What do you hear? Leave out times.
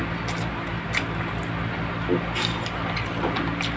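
Close-up eating sounds: chewing, with moist smacks and the squish of hands tearing apart roast chicken, as scattered short clicks at irregular times. A steady low hum runs underneath.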